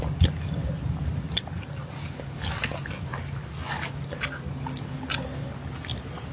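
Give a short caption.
Close-up chewing and mouth sounds of people eating rice and grilled fish: many small sharp clicks and smacks over a low steady rumble.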